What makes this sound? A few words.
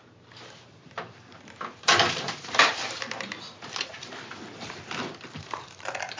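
telephone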